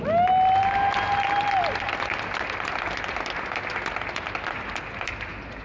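Audience applauding for a graduate after the name is read, with sharp claps close by. A single long whooping cheer, held at one pitch, rides over the start for about a second and a half. The clapping thins out and dies away near the end.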